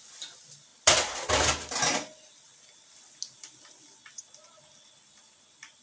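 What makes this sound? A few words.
bowl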